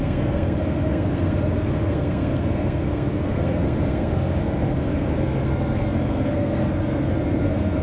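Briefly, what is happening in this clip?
Volvo DH12D 12.1-litre six-cylinder diesel engine of a Volvo B12BLE bus running at a steady speed, heard from the rear of the passenger cabin, with no revving up or down. A thin steady whine sits above the engine note.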